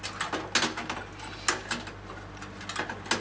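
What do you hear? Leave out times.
Irregular clicks, taps and light metallic knocks of hands working on a motherboard inside a steel PC case as it is fastened down onto its mounts.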